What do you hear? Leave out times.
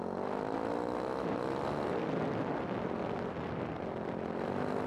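Vehicle engine running under way over a rushing noise.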